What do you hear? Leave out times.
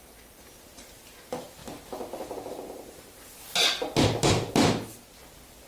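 Rubber mallet knocking cam-lock fittings into the holes of an IKEA Kallax shelf panel.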